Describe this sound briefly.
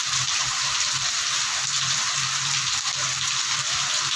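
Torrential monsoon rain pouring down onto brick paving and waterlogged ground: a dense, steady hiss that never lets up.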